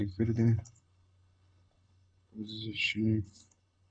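A voice saying a few words in two short bursts, with computer keyboard typing clicks as code is entered.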